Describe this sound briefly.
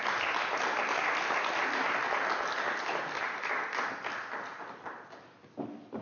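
Audience applauding.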